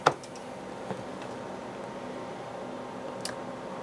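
AC power regenerator humming steadily with a faint hiss while it works hard under injected white noise. One sharp click about a quarter second in.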